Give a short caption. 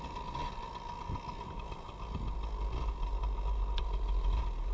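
Yamaha PW80's small two-stroke single-cylinder engine running under a rider on 40:1 premix with its oil injection bypassed, with wind rumbling on the bike-mounted camera's microphone.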